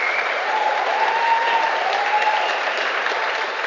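Audience applauding, a dense steady clapping with a few faint held tones over it, tapering slightly near the end.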